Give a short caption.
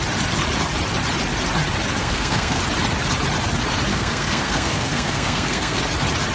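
Water from a garden water feature running in a shallow sheet over stone paving and spilling over a rocky stone edge. It makes a steady, unbroken splashing flow.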